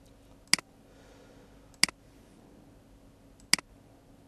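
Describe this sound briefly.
Computer mouse clicking, about ten sharp single clicks at uneven intervals, over a faint steady hum.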